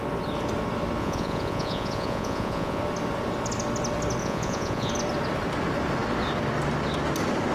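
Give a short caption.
Birds chirping in short quick calls.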